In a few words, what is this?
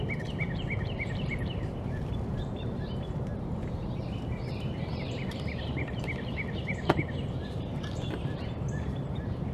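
bird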